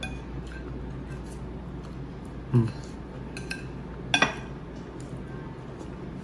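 Knife and fork clinking and scraping against a plate while cutting and eating pasta: a few light clicks, then a sharper double clink about four and a half seconds in.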